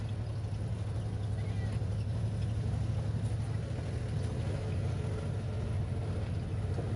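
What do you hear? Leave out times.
Suzuki multicab's F6A three-cylinder engine running while driving, heard from inside the cab as a steady low drone with tyre and road noise. There are a few short knocks and rattles from the body over a bumpy dirt track.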